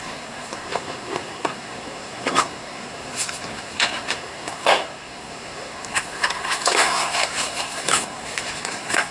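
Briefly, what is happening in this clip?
Hands handling a round metal watch tin as its lid comes off.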